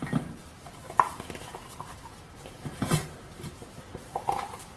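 Kitchenware being handled: a few scattered knocks and clinks of dishes and utensils, one with a short ring about a second in and the loudest about three seconds in.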